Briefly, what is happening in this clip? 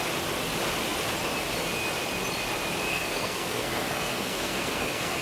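Steady rushing noise of a running vegetable packing line, with conveyors carrying bell peppers and spray bars washing them with water. A few sharp knocks break through.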